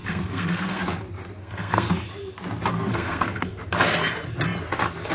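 Golden retriever snuffling and breathing with its muzzle inside a plastic drum, the breaths boomy from the drum. The drum knocks and scrapes on concrete as the dog shoves it around after a ball, with the sharpest knocks about four seconds in.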